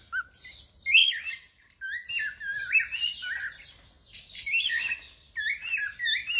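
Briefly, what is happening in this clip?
Cockatiel singing.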